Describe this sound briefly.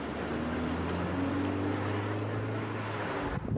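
Motor vehicle noise.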